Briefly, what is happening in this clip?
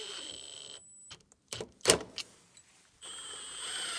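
Cordless driver driving screws through a steel door frame's jamb.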